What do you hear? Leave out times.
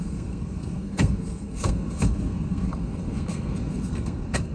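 A board knocking and tapping against the wall as it is held up and fitted in place, about half a dozen sharp knocks.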